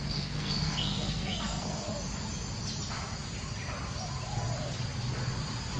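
Forest ambience: a steady drone of insects with scattered short, high bird chirps, over a steady low hum.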